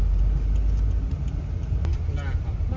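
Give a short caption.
Low, steady rumble of a moving car heard from inside the cabin: road and engine noise.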